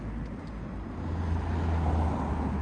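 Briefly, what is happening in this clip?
Street traffic noise.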